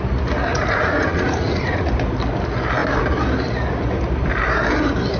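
Metal ladle stirring and scraping around a metal kadai of simmering tamarind kulambu, a swell of scraping about every two seconds, as a wheat-flour slurry is stirred in to thicken it.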